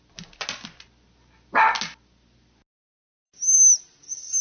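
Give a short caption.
Puppy sounds.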